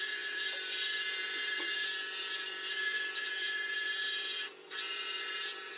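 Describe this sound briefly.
Corded electric pet clipper running with a steady high buzz while trimming a Welsh terrier's coat.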